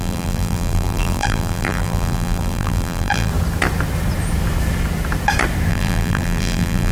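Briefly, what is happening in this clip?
Water birds on a pond giving short, sharp beeping calls, about seven single pips spaced irregularly, over a steady low hum.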